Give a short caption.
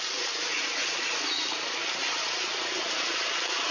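A motor vehicle passing.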